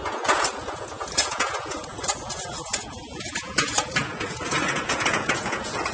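Cardboard packaging rustling and tapping as it is folded and pushed down into a small perforated metal camp stove, with irregular clicks throughout.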